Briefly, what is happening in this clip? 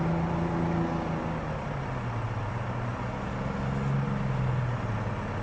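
City bus engine running steadily.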